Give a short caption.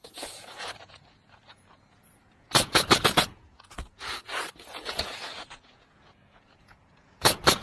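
Pneumatic coil roofing nailer firing nails into asphalt shingles in three quick bursts of four to six shots each, with softer scraping of shingles being handled between the bursts.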